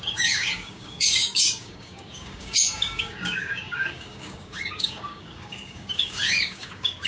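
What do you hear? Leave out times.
Small aviary birds (Java sparrows and finches) giving short, high chirps scattered throughout.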